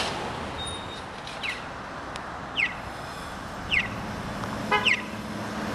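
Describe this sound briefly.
Road traffic at a city intersection.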